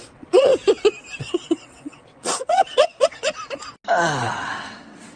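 A person laughing and gasping in short bursts, then a man's long groan that falls steeply in pitch, breathy and fading out.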